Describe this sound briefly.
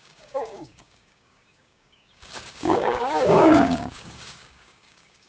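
Lions snarling in a brief scuffle as a male approaches a lioness.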